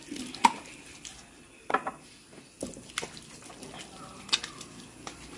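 Hands massaging coconut oil into a whole skinned goat carcass: soft wet squishes and slaps of palms on the oily meat, scattered about once a second.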